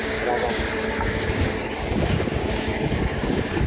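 Wind buffeting the microphone: an irregular low rumble that rises and falls.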